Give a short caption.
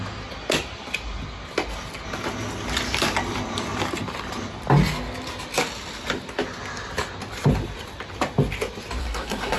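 An SSD's retail packaging being worked open by hand: scattered, irregular sharp clicks, taps and crackles of cardboard and plastic as the box is prodded and its white plastic tray is slid out.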